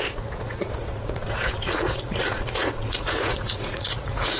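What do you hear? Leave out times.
Close-miked eating of spicy braised sheep's head.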